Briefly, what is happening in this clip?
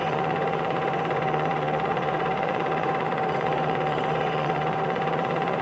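Steady mechanical whirring noise with a constant high-pitched tone over a low hum, unchanging throughout.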